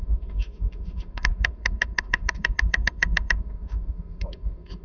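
Steady low rumble inside a jet airliner's cabin as it rolls along the runway for takeoff. About one and a half seconds in comes a quick run of about ten sharp clicks over two seconds, and two more follow near the end.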